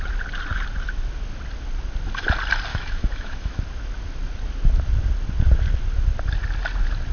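A hooked speckled trout (spotted seatrout) thrashing at the surface beside a kayak, throwing water in short splashes. The biggest splash comes about two and a half seconds in and another near the end.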